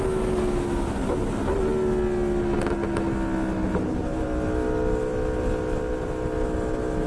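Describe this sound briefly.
Aprilia Tuono V4 Factory's 1100 cc V4 engine through an SC Project S1 exhaust with no catalytic converter, heard under hard riding from inside the rider's helmet. The engine note repeatedly climbs in pitch under acceleration and drops back, with a dense low rumble underneath.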